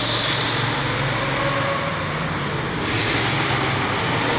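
Go-karts running laps on an indoor track; the kart noise grows louder about two and a half seconds in.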